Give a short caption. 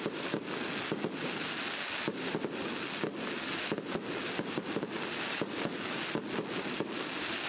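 Aerial fireworks display: a dense, unbroken barrage of shell bursts and crackling, loud throughout.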